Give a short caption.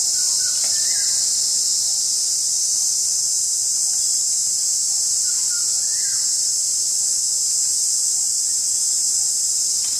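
Loud, steady, high-pitched drone of insects in a forest.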